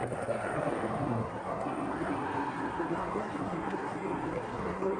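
Steady noise of road traffic, with a faint steady hum.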